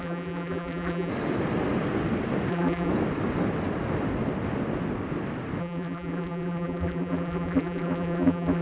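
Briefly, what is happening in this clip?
Wind rushing over the microphone of a moving Suzuki SFV650 Gladius motorcycle, with the bike's running V-twin engine and road noise mixed in underneath.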